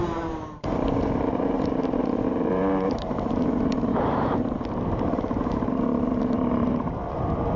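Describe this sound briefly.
Dirt bike engine running hard on a dirt trail, its pitch rising and falling with throttle and gear changes, heard from a camera on the moving bike.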